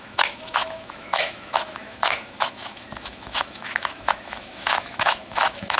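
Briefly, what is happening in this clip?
Plastic layers of a 3x3 Rubik's cube with sanded-down corners and a lubricated core clicking as they are turned.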